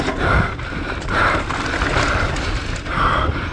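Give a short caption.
Downhill mountain bike ridden hard down a dirt trail: tyres rolling and skidding over loose dirt and roots, with the bike rattling and knocking over the bumps and a steady rumble of wind on the bike-mounted camera's microphone.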